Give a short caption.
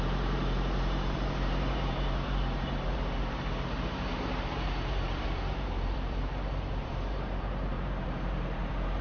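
Freightliner semi truck's diesel engine running at low speed as the truck creeps into a fuel lane, a steady low drone.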